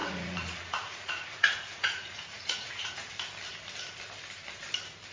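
Beaten egg and rice hitting hot oil in a frying pan and sizzling steadily, with repeated sharp clicks of chopsticks scraping the mixture out of the bowl and knocking against it and the pan.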